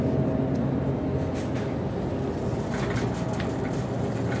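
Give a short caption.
Shopping cart rolling over a polished concrete floor: a steady rumble.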